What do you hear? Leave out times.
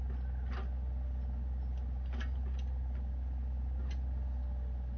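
Diesel engine of a compact earthmoving machine running steadily.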